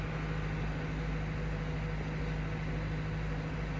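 Engine of a motorised outrigger boat (bangka) running steadily under way, a constant low drone that holds one pitch.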